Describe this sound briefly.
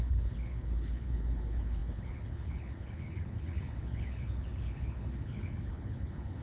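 Small birds chirping over and over in the background, over a low, uneven rumble of wind on the microphone.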